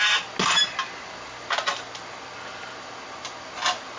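Handling clatter of a bare computer motherboard being picked up and turned over on the workbench: two sharp knocks in the first second, then a few light clicks, and another sharp knock at the very end.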